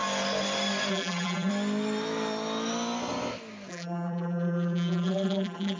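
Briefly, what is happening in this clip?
Historic rally car engine revving hard up a hillside stage, its pitch repeatedly climbing and dropping with gear changes and lifts for the hairpins.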